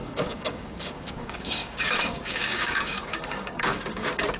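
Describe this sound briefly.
Irregular clicks, knocks and short scrapes of metal parts being handled and slid: the brass lamp holder and sheet-metal lamphouse of an old magic lantern projector.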